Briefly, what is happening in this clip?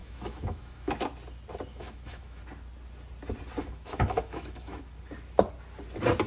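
A wooden paint stick being pushed through a plastic laundry jug and the jug handled on a table: scattered knocks and rubbing of wood against plastic.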